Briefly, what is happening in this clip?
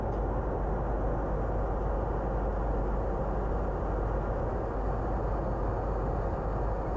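Airbus A330 airliner in cruise heard from inside the cabin: a steady drone of the engines and rushing air.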